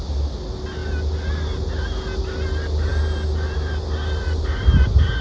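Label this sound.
animal call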